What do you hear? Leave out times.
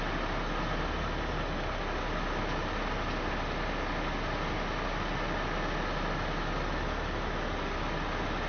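Heavy rotator wrecker's diesel engine running steadily while its boom works a loaded shipping container on its cables.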